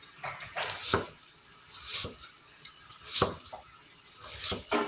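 Cleaver chopping thin slices of yellow pumpkin onto a wooden chopping block: sharp knocks, irregular, about one a second.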